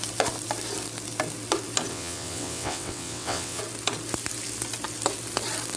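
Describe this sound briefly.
Chopped onions sizzling in hot oil in a nonstick pan while they are stirred, with scattered sharp clicks from the utensil against the pan. The onions are being sautéed until they turn brown.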